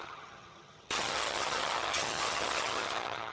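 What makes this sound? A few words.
gunshot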